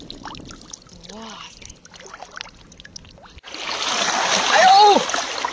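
Shallow water lapping with small splashes. About two-thirds of the way through, louder rushing of surf washing over rocks starts abruptly, with a short vocal exclamation over it.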